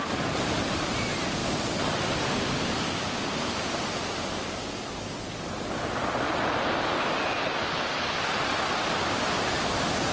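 Sea waves breaking on a pebble beach, their foam washing up and draining back between the stones in a steady rushing wash. The wash eases about halfway through, then swells again as the next wave comes in.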